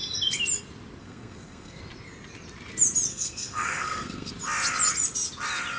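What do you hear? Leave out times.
Outdoor birdsong: small birds chirping in quick, high, stepped notes.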